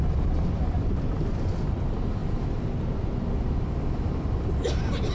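Caterpillar C13 ACERT diesel engine of a NABI 40-SFW transit bus running with a steady low rumble, heard inside the cabin from the rear seats near the engine. About four and a half seconds in, a brief clattering rattle is heard.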